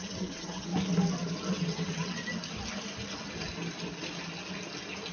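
Water being poured from a small steel pot into the open end of a salt-filled plastic pipe, a steady splashing trickle, with a low steady hum underneath.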